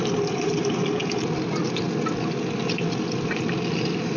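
Lamb shanks sizzling in hot oil in a frying pan as they brown, a steady sizzle with scattered small crackles.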